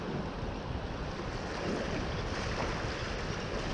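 Sea waves washing and splashing against jetty rocks, with wind buffeting the microphone as a low rumble.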